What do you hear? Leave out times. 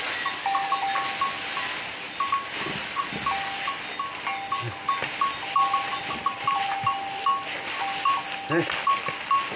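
Bells on threshing bullocks tinkling steadily as the animals walk round over the harvested crop, trampling out the grain, with a few brief knocks.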